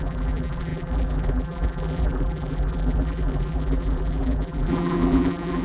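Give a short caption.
BMW R 1250 GS boxer-twin engine pulling hard at highway speed under heavy wind rumble, heard from the rider's seat.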